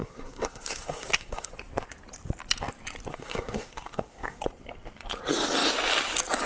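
Fingers peeling the shell off a cooked whole shrimp, a run of quick crackling clicks, then a louder, longer mouth noise about five and a half seconds in as the peeled shrimp is bitten.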